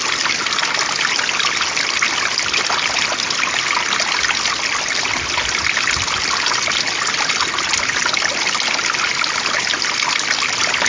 A small waterfall, White Sea, Russia - A small waterfall.
A small waterfall.
Небольшой водопад, стекающий с Зимних гор.
June 2014